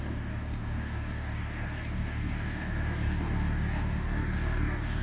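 Pickup truck engine idling steadily as it warms up after a cold start in 7-degree weather, the exhaust note growing a little louder toward the end.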